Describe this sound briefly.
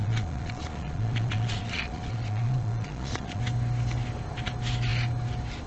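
Crochet hook and yarn being worked.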